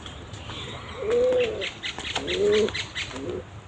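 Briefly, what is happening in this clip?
A dove cooing.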